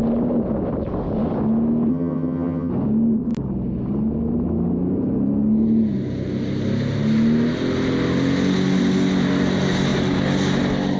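Sea-Doo jet ski engine, its pitch rising and falling over and over as the throttle is worked. From a little past halfway it settles into a steadier, higher run, with a hiss of spray or wind over it.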